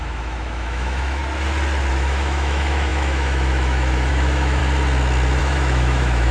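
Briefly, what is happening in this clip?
Massey Ferguson 385 tractor's diesel engine running steadily under load as it pulls a tine cultivator through the soil.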